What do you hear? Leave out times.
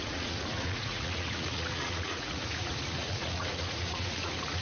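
Whole squid deep-frying in a vat of hot oil: a steady, dense sizzle of bubbling oil, with a low hum underneath.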